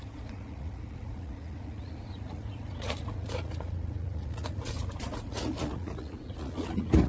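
Van engine idling with a steady low hum, with a few light clicks and knocks from the rear of the van and one heavy thump about six and a half seconds in, like the tailgate being shut.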